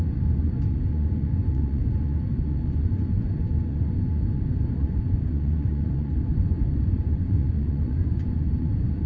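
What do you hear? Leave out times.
Steady low rumble of engine and airflow noise inside the cabin of a Boeing 787-8 Dreamliner on final approach, with faint steady tones above it.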